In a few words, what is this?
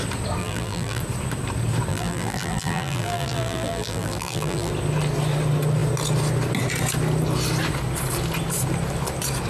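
rooster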